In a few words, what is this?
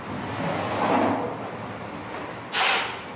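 footsteps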